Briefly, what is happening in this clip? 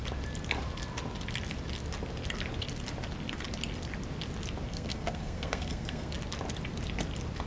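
A dog gnawing a frozen raw pig's foot: an irregular stream of small clicks and scrapes of teeth on hard frozen bone and skin.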